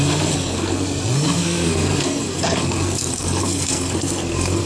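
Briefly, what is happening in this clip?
JCB 3DX backhoe loader's diesel engine running steadily, its revs rising and falling several times as the hydraulics work the backhoe arm. Frequent short cracks and knocks run through it, from branches and roots snapping as the machine tears out trees and brush.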